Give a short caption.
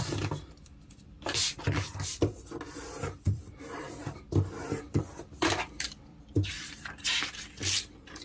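A sheet of A4 printer paper being creased and handled by fingers: a run of short, faint rubbing and crinkling strokes, with one longer steady rub late on.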